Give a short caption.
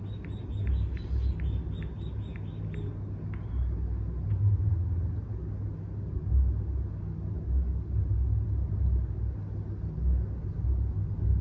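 iPhone on-screen keyboard clicks as a password is typed.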